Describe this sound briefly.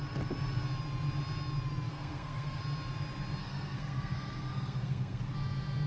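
Inside a glider cockpit, a steady rush of airflow over the canopy.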